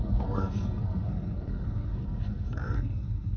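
Low engine and road rumble inside the cab of a Toyota Tacoma with the 3.5 L V6, slowing down with the automatic transmission downshifting from fourth to third. The rumble fades over the second half as the truck loses speed.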